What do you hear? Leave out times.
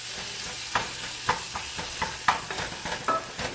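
Chopped onion, tomato and green chilli sizzling in oil in a small saucepan on an electric coil burner, with a spoon scraping and knocking against the pan as the mixture is stirred. The sizzle is a steady hiss.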